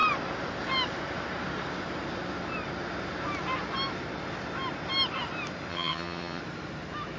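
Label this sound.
gull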